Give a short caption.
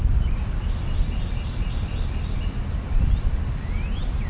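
Songbirds singing, including a northern cardinal.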